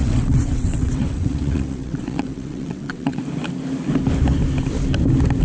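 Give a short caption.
Wind rumbling on the microphone over a steady low hum, with scattered light clicks and knocks as a small smallmouth bass is unhooked and handled in the boat.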